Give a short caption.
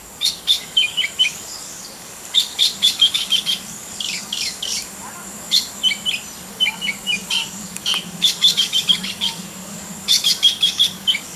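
Oriental magpie-robin singing: a long, continuous run of varied whistled phrases made of quick short notes, with brief pauses between phrases.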